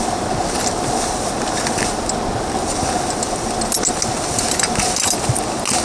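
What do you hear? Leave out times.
Scattered clicks, knocks and scrapes of a hiker scrambling up bare rock: boots and a trekking pole tapping the stone, with a light jangle of gear.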